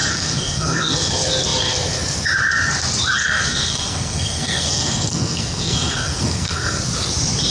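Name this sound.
footsteps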